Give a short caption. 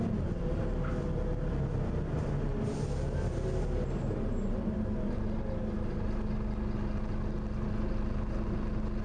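Scania OmniCity single-deck bus heard from inside the passenger saloon while driving.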